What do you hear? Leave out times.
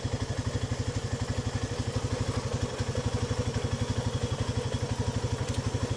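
ATV engine running at low revs as the quad crawls along.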